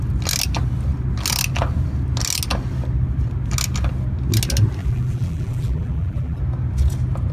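A 3/8-inch-drive ratchet clicking in short bursts about once a second as it is swung back and forth on an extension, unscrewing the oil filter element housing cap. The bursts thin out over the last few seconds.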